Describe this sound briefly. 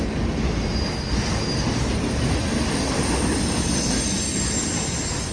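Freight train rolling past: a steady rumble of wheels on rail.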